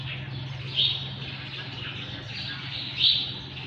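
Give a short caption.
Small birds chirping.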